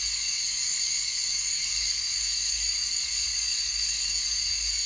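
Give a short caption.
SEPECAT Jaguar's Rolls-Royce Turbomeca Adour turbofan running on the ground: a steady high whine over a deep rumble.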